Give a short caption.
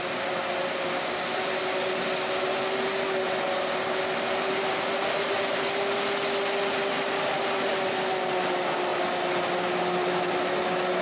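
Heavy diesel farm machinery running under load: a steady mechanical rush with a constant whine on top, slowly growing louder as it draws closer.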